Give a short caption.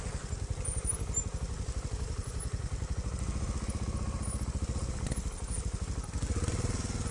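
Trials motorcycle engine running at low speed, heard close up from the rider's own bike.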